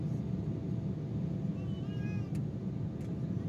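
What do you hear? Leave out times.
Steady cabin noise of an Embraer E-175 jet climbing after take-off: a deep rumble of its GE CF34 turbofans and rushing air, with a couple of steady engine tones running through it.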